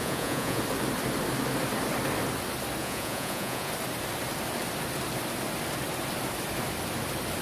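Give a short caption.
Steady hiss of heavy rain falling.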